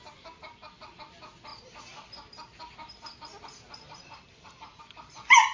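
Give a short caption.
Caged Alexandrine parakeets chattering softly in a quick, even run of short calls.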